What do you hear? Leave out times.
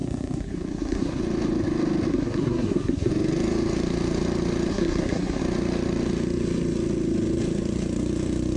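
Coleman CT200U-EX mini bike's small single-cylinder four-stroke engine running steadily at high revs.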